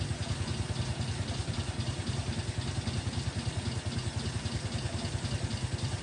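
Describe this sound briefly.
A small engine running steadily at idle, with a fast, even pulse and no change in speed.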